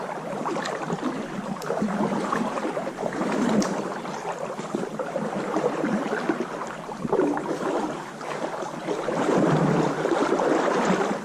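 Water of a small trout stream running and gurgling, a rushing noise that swells louder about nine and a half seconds in.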